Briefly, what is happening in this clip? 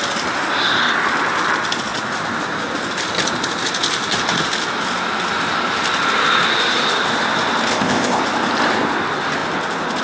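Pink Space Scooter's small hard wheels rolling and rattling over brick paving, with scattered sharp clicks from the scooter as it is pedalled along.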